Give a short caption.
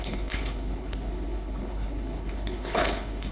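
Table-handling sounds while eating a seafood boil: a few sharp clicks and knocks of shells and utensils.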